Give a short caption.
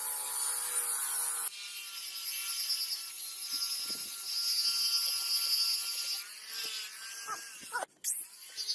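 Electric angle grinder with a thin cut-off disc cutting into a steel knife blade: a steady high motor whine over the hiss of the disc on the steel.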